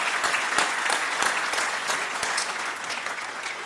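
Audience applauding with dense clapping that slowly dies down toward the end.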